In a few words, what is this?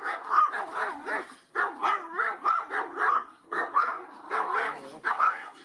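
dog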